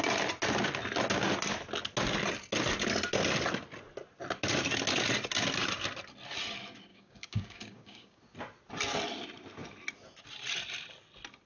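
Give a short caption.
Die-cast metal toy cars clattering against one another and the plastic bin as a hand rummages through them: dense runs of rattling clicks and knocks, with single clicks between.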